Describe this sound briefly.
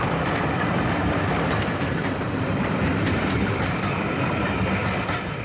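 GWR 5205-class 2-8-0 tank steam locomotive passing under steam, with a fast, even run of exhaust beats loudest as the engine goes by. Its passenger coaches follow, rumbling and clicking over the rail joints.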